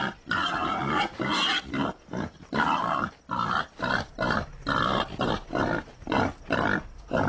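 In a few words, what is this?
wild boar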